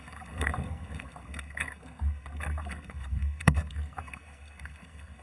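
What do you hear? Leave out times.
Double-bladed kayak paddle strokes dipping and pulling through pool water, with irregular splashing and dripping.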